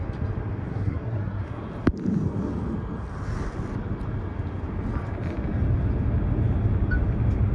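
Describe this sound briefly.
High-speed train cabin noise while running at speed: a steady low rumble and rush.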